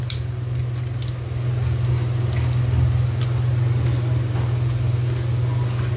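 Raw chicken strips being handled and dropped into a bowl, wet squishing with a few short clicks, over a steady low hum.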